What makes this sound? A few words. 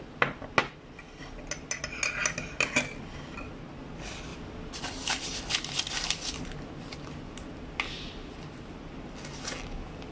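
paper wrapper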